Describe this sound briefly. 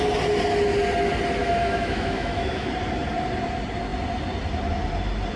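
Electric train with double-deck coaches running through a station.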